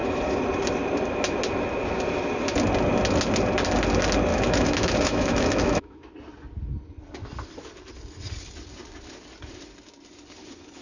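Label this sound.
forge fire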